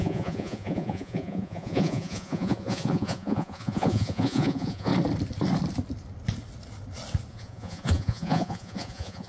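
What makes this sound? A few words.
tamping bar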